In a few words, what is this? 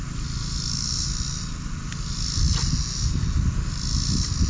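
insects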